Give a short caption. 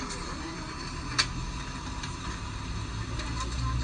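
Low rumble of a bus engine and road noise heard from inside the moving vehicle.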